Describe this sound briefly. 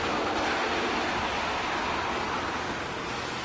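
Airbus A320's CFM56 jet engines running loud as the airliner rolls out on the runway after touchdown, the sound easing as it slows and moves away.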